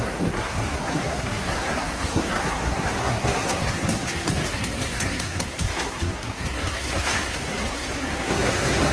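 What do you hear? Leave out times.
Wind buffeting the microphone over water rushing and splashing along the hull of a Windrider 17 trimaran sailing fast, surging and easing with the gusts and waves.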